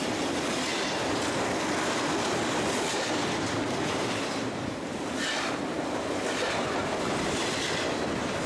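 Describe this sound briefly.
Double-stack intermodal freight train's well cars passing close by: a steady loud rumble of steel wheels on the rails, with a repeated clickety-clack as the wheel sets go by.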